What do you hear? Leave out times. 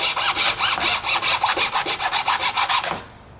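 Hand saw cutting through a thin wooden strip in quick, even back-and-forth strokes.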